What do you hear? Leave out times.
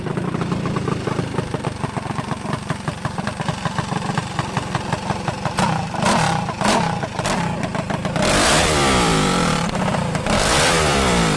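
Drag minibike's small engine running close by, with a steady fast putter broken by repeated revs.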